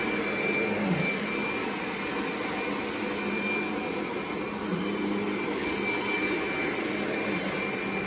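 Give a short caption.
Kirby Sentria upright vacuum running steadily as its power nozzle is pushed over carpet: a constant motor hum with a thin high whine over the rush of air and brush roll.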